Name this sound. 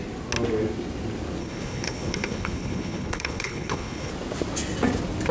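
clicks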